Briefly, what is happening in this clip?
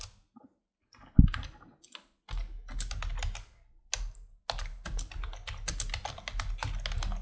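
Typing on a computer keyboard in quick runs of keystrokes with short pauses.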